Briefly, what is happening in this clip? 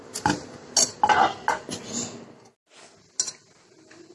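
Kitchen knife clicking and scraping against a ceramic plate as tomatoes are cut in half.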